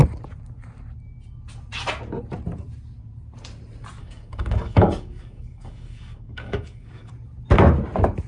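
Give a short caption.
Parts of a car's plastic engine air filter housing being handled.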